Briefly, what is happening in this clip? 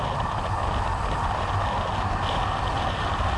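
Freefall wind rushing over a helmet-mounted camera, a loud steady rumble of wind noise.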